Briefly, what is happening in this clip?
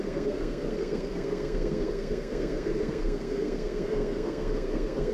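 Steady, muffled water ambience: a low, even rush with a fine crackle in it and no distinct events.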